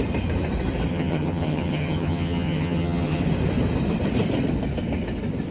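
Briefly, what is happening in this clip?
Intermodal freight cars rolling past: a steady rumble of steel wheels on the rails, with some clatter over the rail joints.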